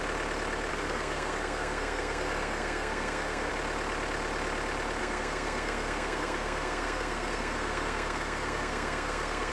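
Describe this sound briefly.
Chevrolet Colorado ZR2's 2.8-litre Duramax four-cylinder turbodiesel idling steadily shortly after a cold start at about −3 °F, with no block heater and only the glow plugs used.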